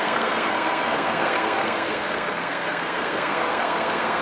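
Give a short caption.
Garbage truck's diesel engine running steadily, broken by several loud, sharp hisses of compressed air from its air brakes.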